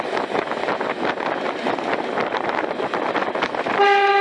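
Class 121 diesel railcar running along the line with a steady rattling, rushing noise; about four seconds in, its horn sounds one short, steady blast on a single note.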